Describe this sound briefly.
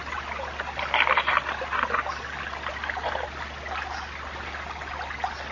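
Shallow creek water trickling and gurgling, picked up by a camera dipped in and out of the water.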